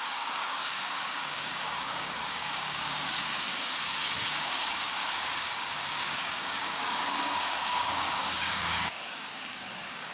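Guinea pigs munching a pile of freshly pulled green weeds: a steady, fine crisp crackle of many small chews and leaves rustling, which drops suddenly quieter about nine seconds in.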